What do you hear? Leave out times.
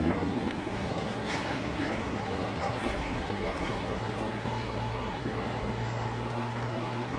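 Cabin sound of an Orion VII Next Generation diesel-electric hybrid transit bus under way: a steady drivetrain hum with several whining tones and road noise.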